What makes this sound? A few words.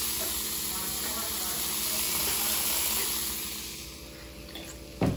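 soda fizz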